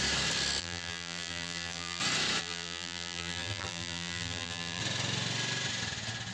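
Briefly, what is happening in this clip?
Honda motorcycle engine driving a homemade cargo tricycle, running steadily.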